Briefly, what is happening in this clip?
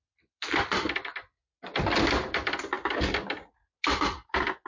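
Clips being taken off a folded, aluminium-framed portable display counter, and its panels knocking and clattering as they are handled.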